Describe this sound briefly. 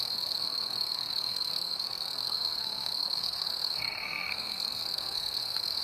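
Night chorus of insects and frogs: a steady high-pitched insect trill throughout.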